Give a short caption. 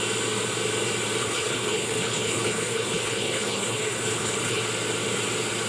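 Electric cream separator running at a steady speed, a constant machine whir with a steady whine, as it spins warmed milk apart into skimmed milk and cream.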